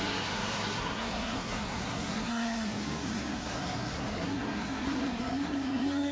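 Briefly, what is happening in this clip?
Vintage stock race car's engine at racing speed, heard from inside its stripped cockpit.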